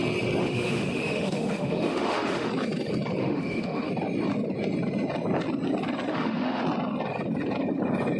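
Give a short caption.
Wind rushing over the microphone with a two-wheeler's engine running underneath, riding along the road at a steady speed.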